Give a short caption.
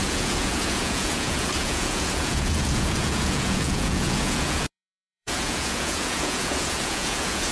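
Steady rain falling, an even hiss of a rainstorm.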